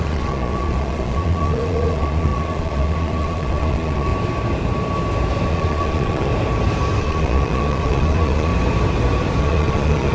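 Washington Metro Breda/Alstom 3000-series train approaching through the tunnel into the station, its rumble growing steadily louder. A steady high tone runs throughout, and a higher whine joins in the second half as the train nears.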